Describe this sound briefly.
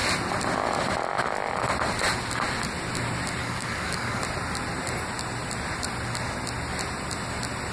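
Breath and rustling noises from a person balancing in a headstand on carpet.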